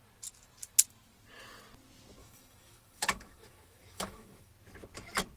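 Small Torx screws being backed out of a steering column's metal straps with a hand driver: a handful of light metallic clicks and clinks spread over several seconds, the sharpest about half a second in and a small cluster near the end.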